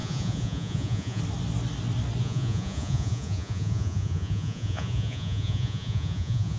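Steady outdoor background: a low, even hum under a high, steady hiss like insects, with a couple of faint ticks.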